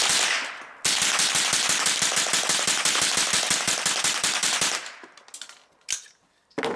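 .22 LR rounds fired from an AR-15 fitted with a CMMG .22 conversion kit, the kit dirty and unlubricated: one shot, then about a second later a rapid, even string of shots at about eight a second for some four seconds, emptying the magazine.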